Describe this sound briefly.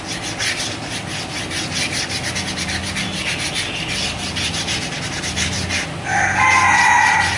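A paintbrush rubbing in strokes over corrugated cardboard, a soft scratchy sound.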